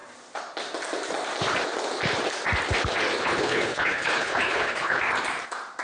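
Audience applauding at the end of a talk. The clapping starts about half a second in and dies away near the end.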